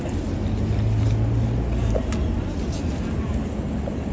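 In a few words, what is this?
traffic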